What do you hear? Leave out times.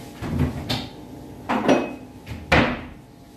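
Knocks and clunks of kitchen things being handled.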